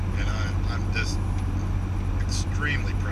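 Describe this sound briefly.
Steady low road and engine drone inside a moving car's cabin while driving on a highway, with a few brief sounds from the driver's voice.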